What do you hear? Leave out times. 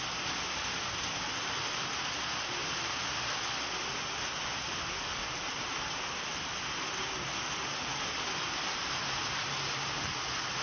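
Rain falling steadily: an even hiss with no letup.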